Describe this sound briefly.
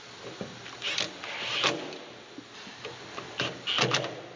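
Cordless impact wrench running in several short bursts, snugging down the bolts of a dozer's filter housing one after another.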